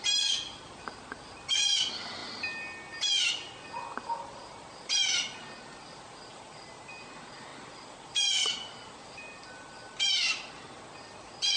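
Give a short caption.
A blue jay calling over and over.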